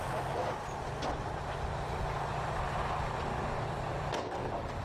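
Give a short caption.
Heavy diesel engine of road-building machinery running steadily, with a few sharp clanks scattered through.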